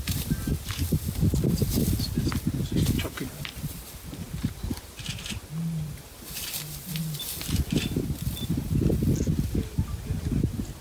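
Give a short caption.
Cheetah feeding on a carcass.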